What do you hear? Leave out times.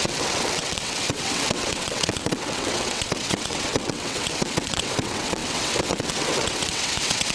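Fireworks display going off: a dense, unbroken run of bangs and crackles from bursting shells.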